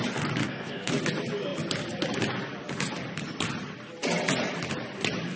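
Basketball bouncing on a hardwood gym floor, irregular thuds roughly once a second, over a low murmur of distant voices.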